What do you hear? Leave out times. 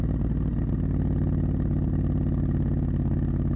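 Triumph Scrambler 1200 XC's 1200 cc parallel-twin engine running at low city speed, holding fairly steady revs with a few throttle changes.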